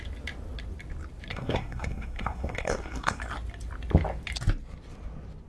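A person drinking a dark fizzy soft drink from a glass close to the microphones: sips and swallowing among wet mouth clicks and small handling knocks, with one louder gulp about three and a half seconds in.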